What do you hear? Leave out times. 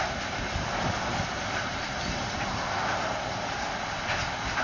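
Freight train's container wagons rolling past at a distance: a steady rumble of wheels on rail, with a few scattered wheel clacks.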